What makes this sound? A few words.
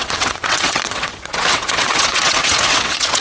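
plastic bag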